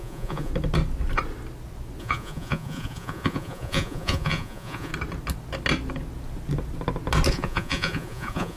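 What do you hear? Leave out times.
Scattered light metallic clicks and taps of small hand tools working on a Banham lock cylinder, prying at the little retaining clips on its back. A few sharper knocks stand out.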